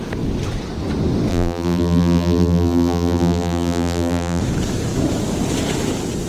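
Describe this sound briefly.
Ocean surf breaking and washing up the beach, with a low rumble of wind on the microphone.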